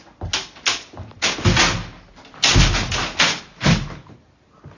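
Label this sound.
knocking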